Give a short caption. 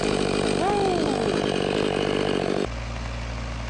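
Stihl 500i two-stroke chainsaw running flat out, cutting the back cut through a dead tree trunk.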